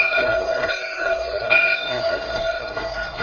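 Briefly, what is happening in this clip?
Southern Railway 2-8-0 steam locomotive No. 401 starting off.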